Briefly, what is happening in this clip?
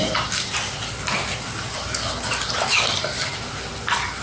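Siberian husky eating watermelon out of a halved rind: wet chewing, licking and smacking in irregular bursts of short clicks.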